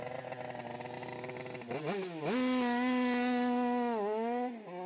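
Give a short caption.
Rieju MRT 50 supermoto with a two-stroke Minarelli AM6 engine kitted to 88 cc (Stage6) and a twin-outlet exhaust, ridden hard.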